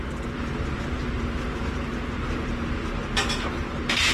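A steady hum with one constant low tone, and two short scraping or rustling noises about three and four seconds in as things are handled at a metal tool chest.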